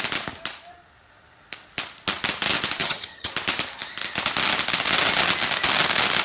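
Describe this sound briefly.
Crackling ground fountain firework.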